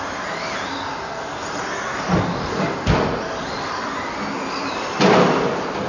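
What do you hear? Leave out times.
RC off-road cars running on the track, their motors whining up and down in pitch.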